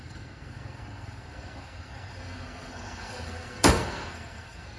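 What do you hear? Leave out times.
Hyundai Accent 1.4 four-cylinder petrol engine idling with a steady low rumble.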